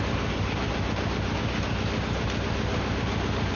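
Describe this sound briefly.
A steady, even hiss throughout.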